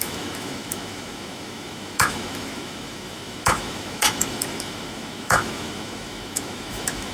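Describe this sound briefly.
Sparse, irregular keystrokes on a computer keyboard.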